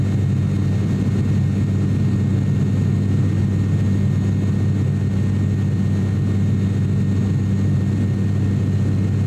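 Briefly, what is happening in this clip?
Steady deep drone of an ATR 42-600's Pratt & Whitney PW127 turboprop engine and propeller in flight, heard inside the cabin beside the spinning propeller.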